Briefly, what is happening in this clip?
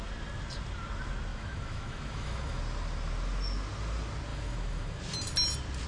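Steady low background rumble, with occasional sharp metallic clicks and taps from a socket wrench loosening the bolts of a Honda PCX scooter's CVT cover.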